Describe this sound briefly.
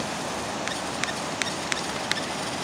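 Steady rush of river rapids and a small waterfall over rock shoals, with a few light clicks and knocks on top.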